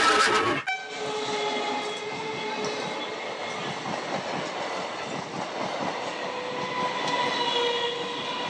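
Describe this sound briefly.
A brief loud added effect comes first.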